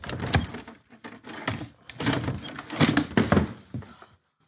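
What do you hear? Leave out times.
Rummaging at a small wooden cabinet.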